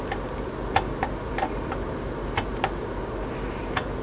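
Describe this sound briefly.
A small blade scraping and nicking at the copper trace across a solder jumper on a circuit board to cut it: a scattering of faint, irregular little clicks.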